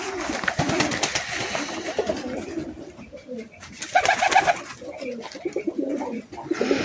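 Domestic fancy pigeons cooing, soft low coos from several birds overlapping faintly.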